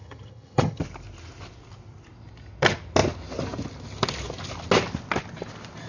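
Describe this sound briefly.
A partly filled plastic water bottle knocking sharply as it is flipped, lands and is picked up: a string of short, irregularly spaced hard knocks.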